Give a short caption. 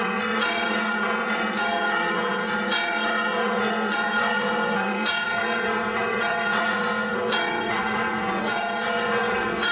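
Church bells ringing a continuous peal, stroke after stroke with the tones overlapping and sustaining, at an even level throughout.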